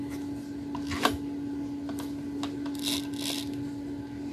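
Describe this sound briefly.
Gloved hands handling a corded impact drill: glove fabric rubbing on the casing.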